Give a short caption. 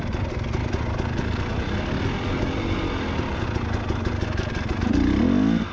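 Enduro motorcycle engine being ridden hard, revving up and dropping back again and again in short bursts of throttle.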